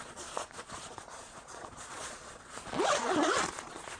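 Zipper on a soft multimeter carrying case being pulled open in one short run about three seconds in, after a few faint handling rustles of the case.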